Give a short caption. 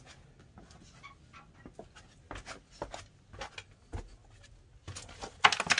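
Footsteps crunching over plaster debris and old floorboards at a slow walking pace.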